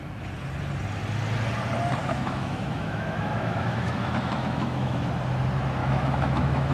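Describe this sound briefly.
Road traffic resuming over a railroad crossing.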